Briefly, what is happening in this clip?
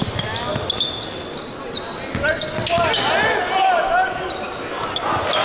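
Basketball dribbled on a hardwood court in repeated thuds, with sneakers squeaking on the floor and crowd voices echoing in a large gym.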